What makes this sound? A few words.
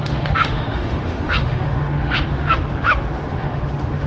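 dog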